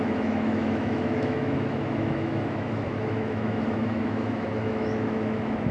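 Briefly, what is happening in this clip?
Steady drone of an idling diesel engine, most likely the narrow-gauge toy train's locomotive, with a low hum and a constant tone over it.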